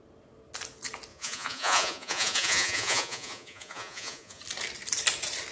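Wrapper packaging crinkling and tearing as it is handled and opened, a run of dense crackles starting about half a second in.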